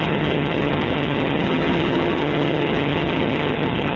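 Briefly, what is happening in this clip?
Motor and propeller of a scratch-built Depron foam RC plane, heard through its onboard camera's microphone in flight: a loud steady drone with a whine over rushing air.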